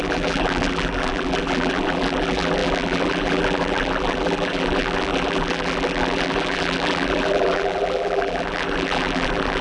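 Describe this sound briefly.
Two steam locomotives, 3016 and 3642, double-heading a passenger train up the grade, heard from a carriage window: continuous hard-working exhaust chuffing mixed with wheel and rail clatter.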